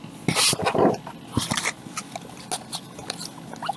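Baseball trading cards being handled and sorted: a few short swishes of card sliding against card, with sharp little clicks.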